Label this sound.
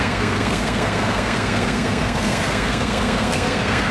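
engine, knife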